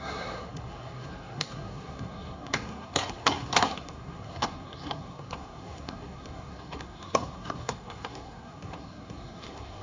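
Pliers and a hose clamp clicking and knocking as a hose is worked loose in a car's engine bay: scattered sharp clicks, with a quick run of the loudest ones about two and a half to three and a half seconds in.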